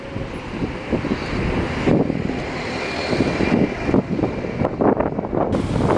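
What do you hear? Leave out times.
Street traffic: a single-decker bus drives past close by, while gusts of wind buffet the microphone in irregular blasts.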